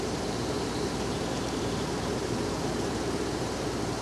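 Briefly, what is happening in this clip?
Swimming-pool circulation pump running steadily, pushing water at full flow through the heat pump's pipework, with a steady low hum under an even rush of water. The heat pump's compressor has not yet started.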